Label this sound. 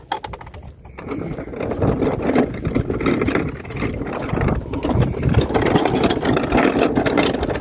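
cart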